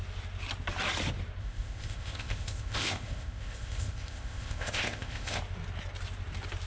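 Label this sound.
snow shovel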